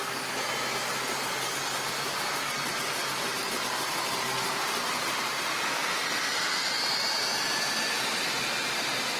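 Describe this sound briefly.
Model railway trains running.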